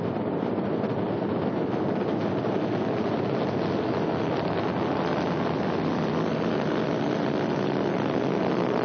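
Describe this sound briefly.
Ariane 5 rocket climbing after liftoff, its two solid boosters and Vulcain core engine making a loud, steady roar.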